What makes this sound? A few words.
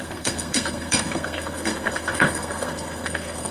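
stirring spatula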